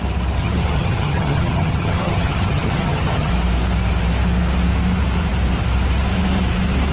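Motor vehicle's engine running steadily with a low hum, heard from inside the cabin while driving through floodwater.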